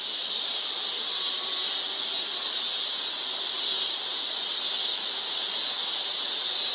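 Steady evening chorus of crickets and other insects: a dense, unbroken high-pitched hiss that doesn't change.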